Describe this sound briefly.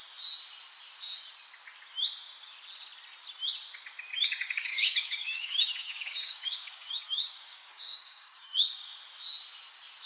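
Birdsong: high chirps and fast trills in bursts, one after another.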